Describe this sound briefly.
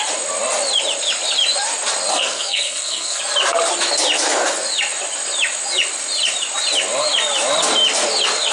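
Birds chirping: many short, falling chirps repeat all through.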